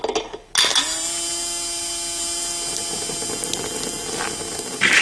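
A sharp click about half a second in, then a small electric motor, a car windscreen-wiper motor run from a car battery, hums at a steady pitch for about four seconds. Near the end, loud irregular clattering and tapping starts as the parts move against one another.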